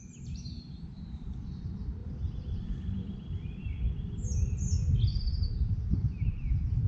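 Woodland birds singing short chirping phrases over a low rumbling noise that grows steadily louder.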